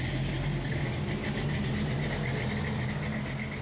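An engine idling steadily, with a rapid even pulse.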